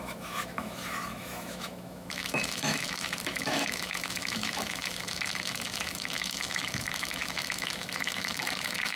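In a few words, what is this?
frying butter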